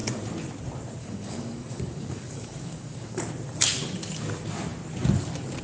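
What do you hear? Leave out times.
Background sound of a crowded courtroom: shuffling and scattered clicks.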